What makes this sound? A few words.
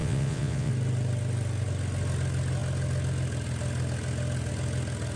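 car engine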